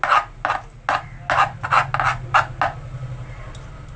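A metal spoon scraping against the inside of a metal bowl while stirring thickly marinated paneer cubes: about ten quick scrapes over roughly three seconds, then they stop.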